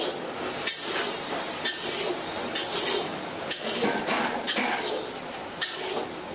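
Metal ladle clanking and scraping against a large cooking pot while vegetable pulao is stirred, with irregular sharp knocks over a steady background of cooking noise.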